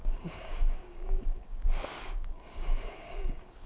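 Wind rumbling unevenly on the microphone, with a man breathing out audibly a few times, once more strongly about two seconds in.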